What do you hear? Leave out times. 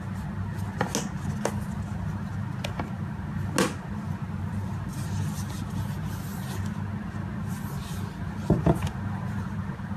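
Rigid cardboard gift box handled with gloved hands: scattered light taps and clicks.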